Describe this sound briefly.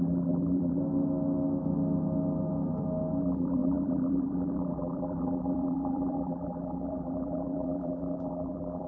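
Large planetary gongs (Sun, Full Moon and Earth) played with a soft mallet, giving a dense wash of overlapping sustained tones that swell and shimmer.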